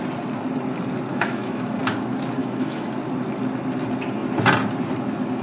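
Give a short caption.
Wooden spatula stirring and scraping leafy greens in a thick cream sauce in a small pan, the sauce bubbling, over a steady background hum. A few louder scrapes stand out.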